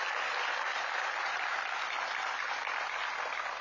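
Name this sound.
applause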